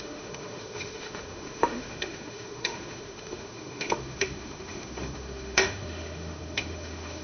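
Onion, ginger-garlic paste and tomato sizzling in oil in a pot while being stirred with a slotted spatula, which knocks and scrapes against the pot about half a dozen times. This is the bhuna stage, frying the curry base down.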